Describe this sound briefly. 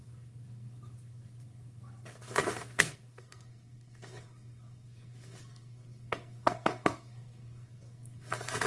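Cinnamon shaken from a plastic shaker bottle over sliced apples in a plastic container, with the container handled.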